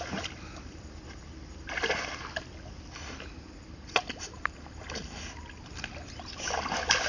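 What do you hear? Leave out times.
A dog wading and plunging about in a shallow stream, splashing water in irregular bursts.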